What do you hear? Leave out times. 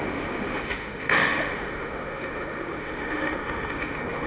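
Skateboard wheels rolling on smooth concrete in a parking garage, broken by a string of sharp wooden clacks as the board's tail is popped and the board lands during flatground tricks.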